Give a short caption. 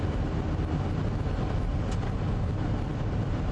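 Steady rumble of a car driving, with engine and tyre noise on a slushy, snow-covered road heard from inside the cabin.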